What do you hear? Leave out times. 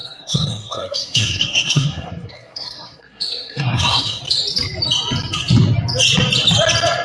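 A basketball dribbled on a hardwood gym floor, in irregular bounces, echoing in a large gym.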